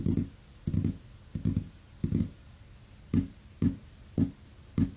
Sound effects > Human sounds and actions
Fingertips tapping on table 01
I recorded my fingers tapping on my desk.
thud, tapping, fingertip, tap, touch, table, knock, finger, wood, hit